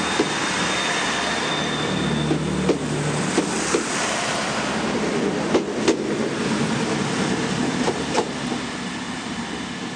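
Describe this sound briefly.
Diesel multiple units moving past: underfloor diesel engines running.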